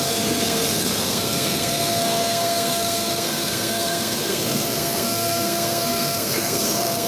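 Steady machine hiss with a faint, steady high whine from a CNC router running, its gantry moving the tool head across the table.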